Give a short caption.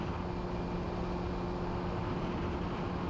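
Mercury 30 hp two-stroke outboard motor running steadily under way, with a constant drone over the rush of wind and water.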